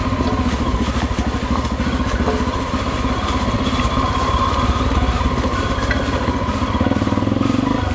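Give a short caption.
Honda XR 250 Tornado's single-cylinder four-stroke engine running steadily as the motorcycle rides a dirt trail.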